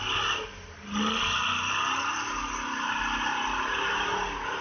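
Off-road truck's engine revving hard as it churns through a deep, flooded mud hole, with a steady rush of water and spray from about a second in.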